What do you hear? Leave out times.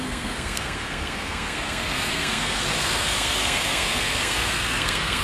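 Steady road traffic noise from cars running along a multi-lane street, a continuous low rumble and hiss of engines and tyres.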